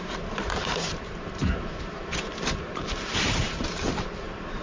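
Rustling and crinkling of the soft white protective wrap as a camera body is drawn out of its cardboard box and unwrapped, with scattered small clicks of handling and a longer rustle about three and a half seconds in.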